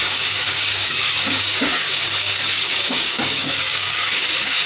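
Grated raw papaya sizzling as it fries in ghee in a non-stick kadhai, stirred with a wooden spatula, with a few light knocks and scrapes of the spatula against the pan.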